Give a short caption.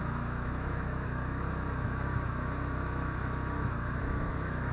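Irbis GS 200 motorcycle engine running steadily while riding, with a constant rush of wind and road noise over it.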